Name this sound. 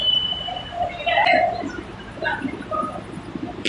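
cricket bat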